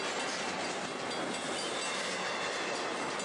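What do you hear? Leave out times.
Cars of a long intermodal freight train rolling past at close range: a steady loud rumble and rattle of steel wheels on the rails, with repeated clicks as the wheels pass over the rail joints.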